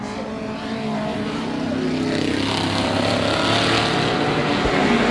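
Historic touring-car racing engines running at full throttle, growing steadily louder as the cars come closer.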